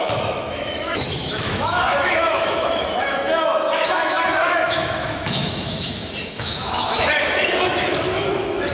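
Basketball bouncing on a hardwood gym floor, with shoes on the court and players' voices, all echoing in a large hall.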